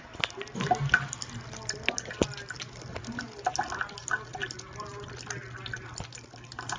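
Bathroom sink faucet running a thin stream, with irregular small drips and splashes as a cat laps water straight from the tap. A steady low hum runs underneath.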